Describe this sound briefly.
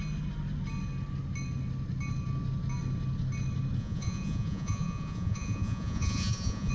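Diesel locomotive engine running steadily as it moves through the yard.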